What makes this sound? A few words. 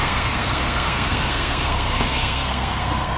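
wind and water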